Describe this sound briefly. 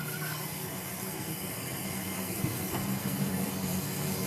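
Metalworking noise.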